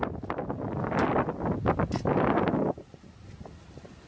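Loud wind buffeting the phone's microphone, which stops suddenly about three quarters of the way through, leaving only a few faint clicks.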